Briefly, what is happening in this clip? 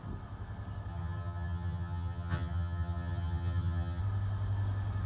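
Class 67 diesel locomotive's EMD V12 two-stroke engine running, a loud steady deep drone as it passes at close range.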